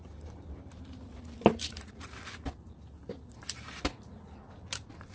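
Scattered light clicks, crinkles and knocks of gloved hands handling potting soil over a disposable aluminium foil tray, the sharpest knock about one and a half seconds in, over a low steady hum.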